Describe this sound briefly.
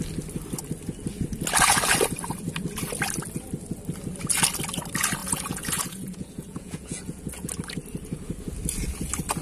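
Hand squelching and sloshing through wet mud and muddy water in a dug hole, in short irregular splashes, over a steady low rumble.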